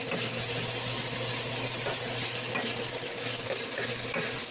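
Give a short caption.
Sliced green and red chilies and garlic sizzling in hot oil in a nonstick frying pan, with a wooden spatula tapping and scraping the pan as they are stirred.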